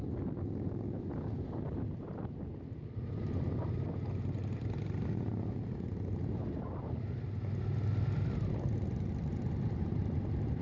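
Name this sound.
motorcycle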